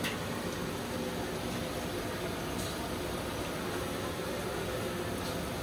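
Steady noise of a gas stove burner under an iron kadai of chilli bhajjis deep-frying in oil, with a few light clicks of a slotted spoon against the pan.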